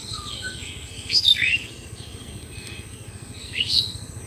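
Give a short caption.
Birds chirping in the open.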